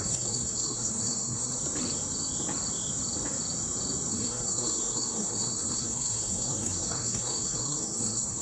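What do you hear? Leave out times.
Summer insects chirring outdoors.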